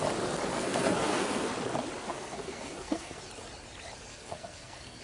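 Water rushing and splashing, swelling for about two seconds and then slowly fading.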